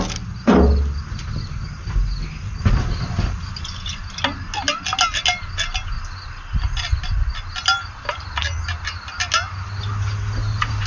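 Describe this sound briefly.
Socket ratchet clicking in quick runs as it backs off the valve cover nuts on an old tractor engine.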